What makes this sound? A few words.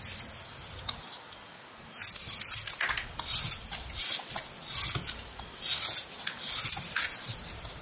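whittling knife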